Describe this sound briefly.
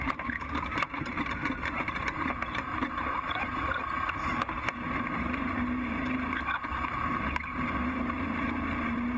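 Off-road prerunner race truck engine running hard at speed over dirt, under a steady rumble of wind and road noise.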